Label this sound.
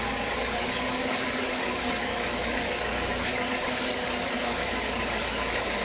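band saw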